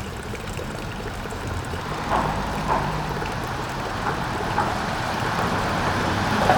taormina, piazza duomo - fountain, morning
in the morning
Taormina ME, Italy